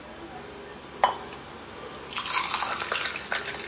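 Hot, thick turmeric milk poured from a pan into a glass mug, splashing and dripping into the glass from about halfway through. A single knock about a second in.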